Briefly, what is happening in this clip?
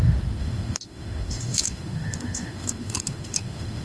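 Scattered light clicks and handling noise over a low rumble.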